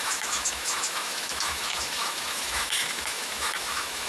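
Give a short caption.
Apple Pencil tip tapping on an iPad's glass screen: irregular light clicks, some in quick clusters, over a faint hiss.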